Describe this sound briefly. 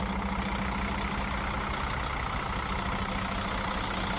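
2007 Sterling LT9513 quad-axle dump truck's diesel engine idling steadily, heard close to the open engine bay.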